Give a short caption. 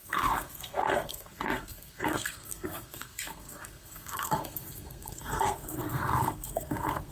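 Wet chalk being bitten and chewed.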